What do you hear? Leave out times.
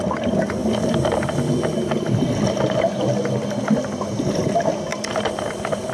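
Underwater sound of scuba breathing through a regulator.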